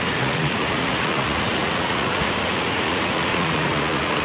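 Muddy mountain stream in spate after heavy rain, rushing steadily: a continuous, even roar of fast-flowing water.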